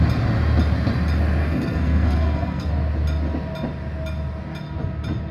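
Passenger coaches of a long train rolling over the rails, the wheel rumble slowly fading as the last coach passes and draws away. A sharp high ticking repeats evenly, about twice a second.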